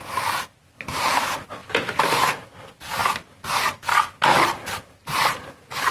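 Hand trowel scraping and smoothing across a wet layer of mortar-like brick-slip compound on a wall, in a dozen or so short, irregular rasping strokes.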